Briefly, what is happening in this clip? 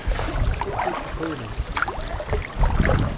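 Canoe paddles dipping and pulling through moving water: irregular small splashes and drips against the hull, over a low uneven rumble.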